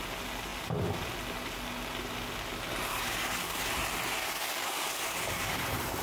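Vegetables and chopped spinach sizzling in a frying pan, being stirred with a wooden spoon; the hiss grows louder and brighter from about two and a half seconds in. A single short knock about half a second in.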